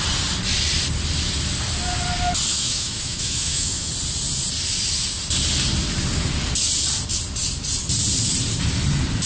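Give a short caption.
Aerosol spray paint can spraying onto a concrete wall in bursts.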